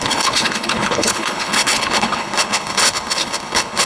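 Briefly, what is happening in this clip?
Scattered light clicks, taps and small clatters of foam blocks, a plastic track and cords being handled and set down on a tabletop.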